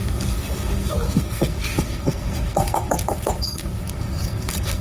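Rottweiler puppies squeaking: a quick run of five short, high squeaks about three seconds in, with a few faint clicks near the end.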